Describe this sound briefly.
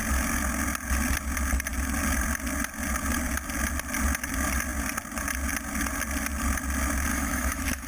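Wind rumbling over a bike-mounted camera's microphone, with constant rattling and knocks from the mount as the knobby-tyred bike rides fast over a bumpy dirt trail.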